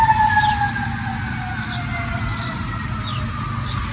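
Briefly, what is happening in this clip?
An emergency vehicle's siren wailing.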